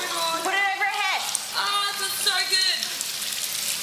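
Water poured from a plastic jug splashing over a person's bare back, a steady patter throughout. High-pitched voices cry out over it, one call falling in pitch about a second in.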